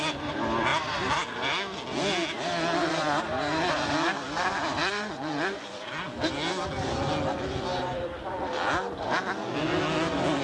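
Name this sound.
motorcycle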